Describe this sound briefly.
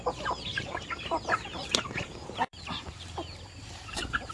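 Chickens calling: a steady stream of short, high, falling cheeps.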